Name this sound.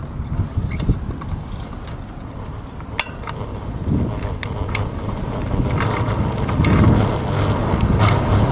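wind noise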